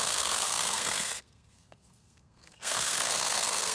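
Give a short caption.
DINSHARE cordless mini chainsaw running as its chain cuts through a thick tree stem, the motor's pitch sagging slightly under load.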